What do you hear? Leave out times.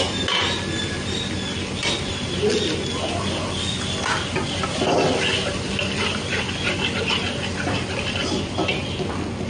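Stir-frying in a pan: a utensil clanks and scrapes against the pan several times.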